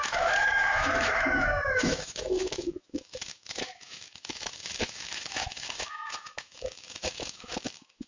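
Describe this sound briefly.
Crepe paper rustling and crinkling as hands shape the petals of a paper rose.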